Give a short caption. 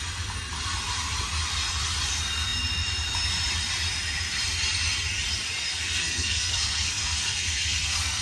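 Long freight train rolling past, a steady rush of railcar wheels on the rails over a low rumble, with faint thin high squeals now and then.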